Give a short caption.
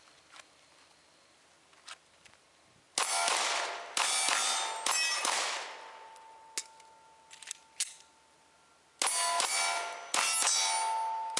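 Glock 19 9mm pistol fired in three quick strings of shots, each hit answered by the clang and ringing of steel targets.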